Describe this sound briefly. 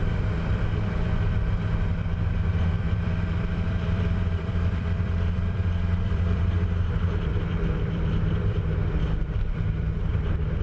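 Motorcycle engine running at steady road speed under wind and tyre noise.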